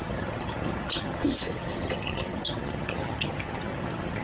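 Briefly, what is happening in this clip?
Close-miked chewing of soupy noodles, with scattered wet mouth clicks and smacks.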